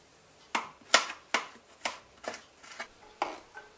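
Kitchen knife slicing boletus mushrooms on a plastic cutting board: about seven sharp knocks of the blade on the board, unevenly spaced.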